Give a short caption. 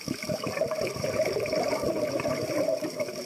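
Scuba diver's regulator breathing underwater.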